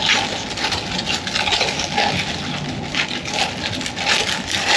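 Clear plastic bag crinkling in irregular, faint rustles as it is worked over a disconnected negative battery cable terminal.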